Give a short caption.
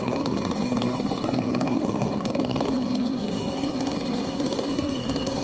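Petrol brush cutter engine running.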